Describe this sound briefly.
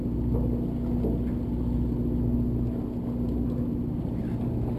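Party boat's engine running, a low steady drone.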